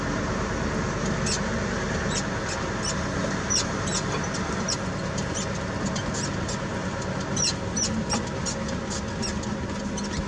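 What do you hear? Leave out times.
Heavy diesel engine running steadily.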